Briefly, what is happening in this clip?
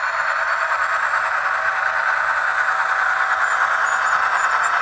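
Model Metra F40PH diesel locomotive's ESU LokSound V5 sound decoder playing a running diesel engine through its small onboard speaker, thin with no deep bass.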